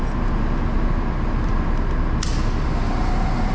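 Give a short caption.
Steady loud machine rumble around a Voyager XP CNC bridge saw, with a few sharp clicks.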